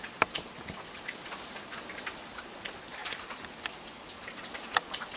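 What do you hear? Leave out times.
Rain falling in a steady, quiet hiss, with scattered irregular drips and ticks.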